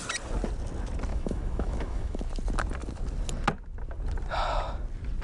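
Water splashing as a measuring board is dipped beside a plastic fishing kayak, then many short knocks and clatter from the board, fish and gear being handled against the kayak hull, over a steady low rumble of wind on the microphone. A brief rush of water comes about four and a half seconds in.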